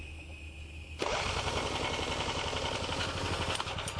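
Small portable generator engine running on HHO (oxyhydrogen) gas catches abruptly about a second in, after a faint steady hum, and keeps running with a fast, even firing beat.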